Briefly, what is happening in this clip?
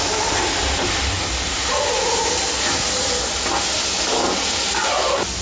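Chopped onions and green chilli sizzling in a little oil in a kadai while a steel spoon stirs them.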